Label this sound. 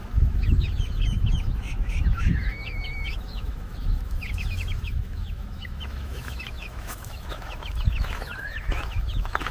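chicken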